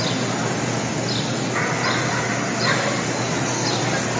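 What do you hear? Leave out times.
Dogs barking now and then in short, separate bursts over steady background noise.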